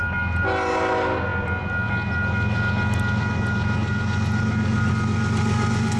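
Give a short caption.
Diesel freight locomotives approaching and passing with engines running, sounding a chord horn.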